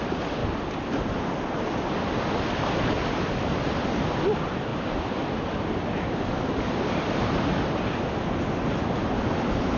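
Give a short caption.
River water rushing steadily over rapids, a loud, even rush close around the raft.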